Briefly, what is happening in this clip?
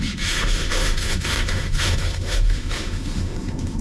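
Knife sawing through a cling-film-wrapped cream fruit sandwich on a wooden cutting board, the plastic wrap crinkling and tearing with a series of short strokes.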